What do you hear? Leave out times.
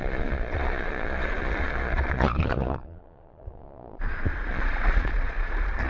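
Whitewater rushing around a kayak running a river rapid, heard close up, with splashes of water and paddle.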